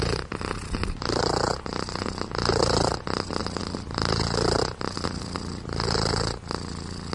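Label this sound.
cat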